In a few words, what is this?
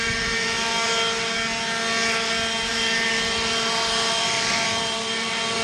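leaf blower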